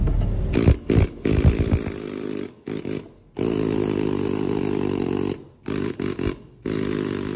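Compressed-air needle scaler run in bursts on the trigger: three quick blips about half a second in, then longer runs of fast rattling hammering, broken by short pauses.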